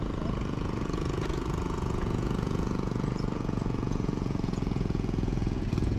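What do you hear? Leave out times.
Mountain bike riding on a dirt road.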